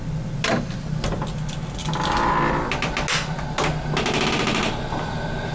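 A wooden door being opened by its handle: a run of clicks and rattles from the handle and latch, with one sharp, loud click about three seconds in and a quick rattle just after it.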